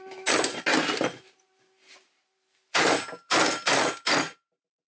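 Hammer blows on the metal body of a car AC compressor: two strikes in the first second or so, followed by a faint ringing metal tone, then four quick strikes about three seconds in, driving the last internal part out of the casing.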